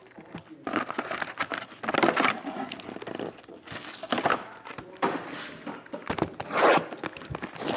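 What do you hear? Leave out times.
Foil-wrapped Bowman baseball card packs crinkling and rustling in irregular bursts as they are handled, pulled out of a cardboard hobby box and stacked.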